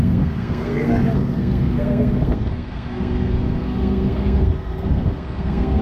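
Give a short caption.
A vehicle engine running steadily with road and wind noise, heard from inside an open-sided vehicle on the move.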